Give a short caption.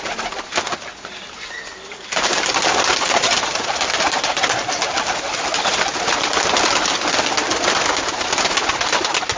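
Domestic pigeons in a loft: wings flapping and clattering as birds take off and land on a perch, with cooing.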